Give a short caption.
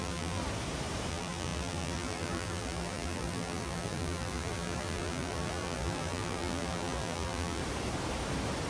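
The Rhine Falls, a large river waterfall, pouring over rocks: a loud, steady rush of falling and churning water.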